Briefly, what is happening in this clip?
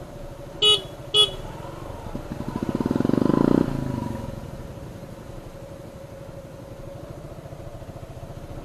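Suzuki Gixxer SF's single-cylinder engine running at low speed.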